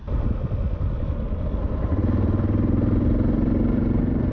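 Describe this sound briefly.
Suzuki DR650 single-cylinder motorcycle on the move, engine running under heavy wind rush.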